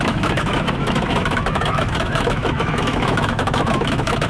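Steady mechanical rumble with indistinct voices mixed in and a scatter of small clicks.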